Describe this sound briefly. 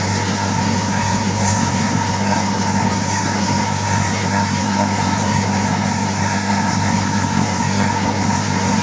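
A steady machine hum with an even hiss, and faint scrapes and taps from a wooden spatula stirring egg curry in a steel pan.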